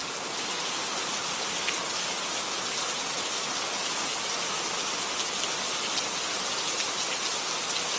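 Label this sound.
rain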